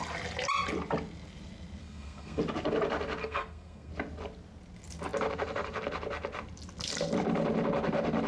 Sound effects > Natural elements and explosions
WATRMvmt water movement glass MPA FCS2
water being moved in a glass
manipulated, water